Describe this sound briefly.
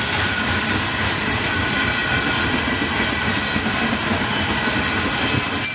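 Loaded coal hopper cars of a freight train rolling past at speed: steel wheels clattering over the rail joints, with a steady high-pitched squeal from the wheels on the rails.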